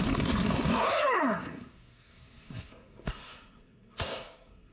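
Air impact wrench rattling for about two seconds, its pitch rising and then falling as it winds down. Then a slide hammer strikes twice, sharp metal-on-metal knocks about a second apart, working a plug out of the cylinder head.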